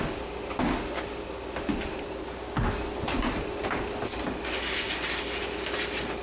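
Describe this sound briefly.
Scattered knocks and clacks of kitchen containers and utensils being handled and set down on a counter.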